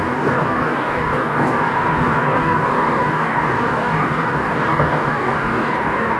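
Steady road and tyre noise with engine hum inside a car cruising at about 40 mph on a freeway, picked up by a dashcam, with a faint steady high whine.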